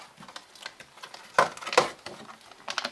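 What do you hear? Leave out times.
Clear plastic clamshell packaging for two RAM sticks being flexed and pried open by hand, giving a run of small clicks and crackles.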